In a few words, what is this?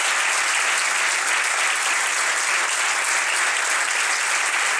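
audience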